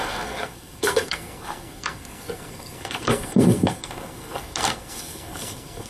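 Handling noises: a paper towel rustling as old grease is wiped off a Dremel flex shaft's steel inner cable, then scattered light clicks and rustles, and a dull knock about three seconds in as the Dremel rotary tool is set down on a wooden workbench.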